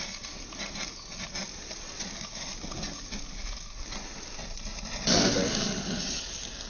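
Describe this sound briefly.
Ribeye steak sizzling on a hot cast-iron kamado grate as flaming bacon fat drips onto it from a flambadou, louder at times.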